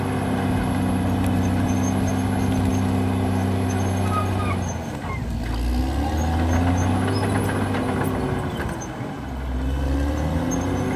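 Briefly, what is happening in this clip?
Caterpillar D6R XL crawler bulldozer's diesel engine running under load as it works the hillside cut.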